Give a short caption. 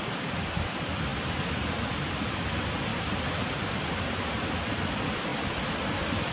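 Honeybees buzzing and flying at the entrance of a nuc hive, over a steady high-pitched insect drone.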